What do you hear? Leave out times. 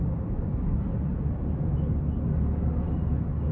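Steady low rumble of a car driving on a paved road, heard from inside the cabin: engine and tyre noise.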